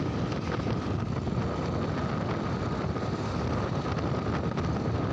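Small motorcycle's engine running steadily under way, with wind buffeting the microphone.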